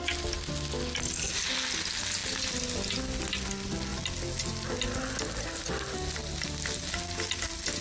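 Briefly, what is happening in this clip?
Curry sizzling in a miniature clay pot while a tiny spoon stirs it, clicking and scraping against the pot.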